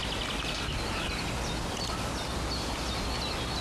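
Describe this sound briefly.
Outdoor ambience: a steady low background noise with scattered faint bird chirps.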